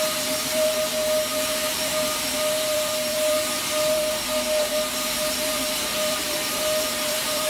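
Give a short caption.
Handheld electric fogging sprayer running steadily: a motor hum over a rushing hiss.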